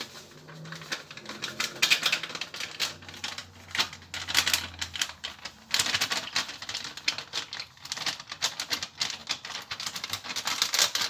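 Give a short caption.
Rapid clicking and rustling of a paper packet being shaken and tapped as powder pours into a glass blender jug.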